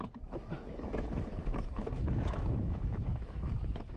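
Mountain bike riding fast down a dirt trail: tyres rolling over dirt and roots, with a rapid run of knocks and rattles from the bike and wind buffeting the microphone. It grows louder about two seconds in.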